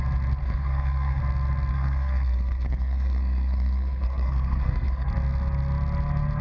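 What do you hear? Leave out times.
ATV engine running steadily while riding along at road speed, with a whine that slowly rises and falls in pitch.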